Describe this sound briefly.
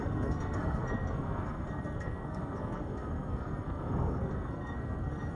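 Wind rushing over a helmet-mounted microphone, mixed with the rumble and crunch of bicycle tyres rolling over a loose dirt trail on a fast downhill.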